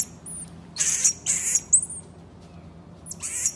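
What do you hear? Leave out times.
Common marmoset calling: thin, high chirps and short, harsh, high-pitched calls. The calls come in bunches.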